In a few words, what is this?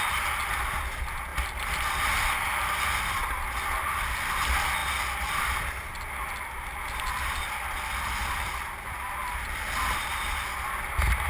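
skis on snow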